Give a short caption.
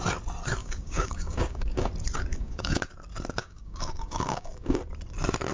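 Biting and chewing of brittle white, porous ice.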